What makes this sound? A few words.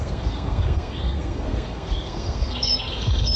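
birds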